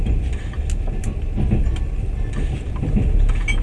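Running passenger train, a steady low rumble heard from aboard, with a few short sharp clicks.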